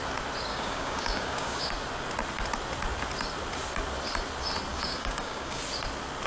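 Stylus tapping and clicking on a tablet screen while words are handwritten: irregular sharp taps, a few each second.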